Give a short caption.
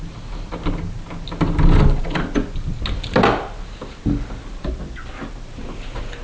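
Scattered knocks and clicks of doors, drawers or fittings being handled.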